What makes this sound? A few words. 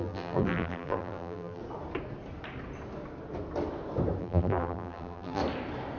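pool balls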